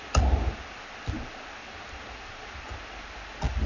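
Computer keyboard being typed on: a few scattered keystroke clicks, with heavier clusters about half a second in and near the end.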